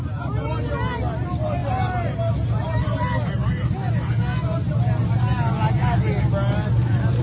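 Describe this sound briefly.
Pontiac Trans Am drag car idling with a steady, loud low rumble close by while it waits to stage, under the chatter of a crowd of spectators.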